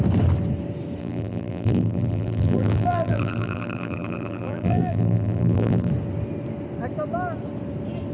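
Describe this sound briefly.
Inflation blower of an airbag lander running steadily, a constant hum with a steady whine, powered by a generator.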